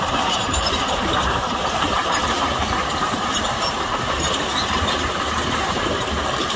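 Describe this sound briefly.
Diesel engines of heavy earthmoving machinery running continuously, with a low rumble that swells and eases as the machines work.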